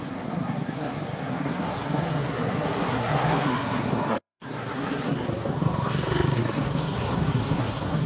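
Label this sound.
ambient noise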